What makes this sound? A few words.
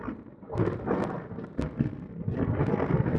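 wind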